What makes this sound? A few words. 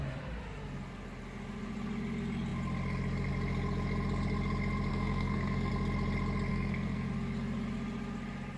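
car engine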